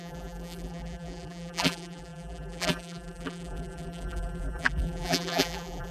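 Airsoft guns firing single shots: sharp cracks at about one and a half and two and a half seconds in and a quick pair near the end, with a couple of fainter ticks in between.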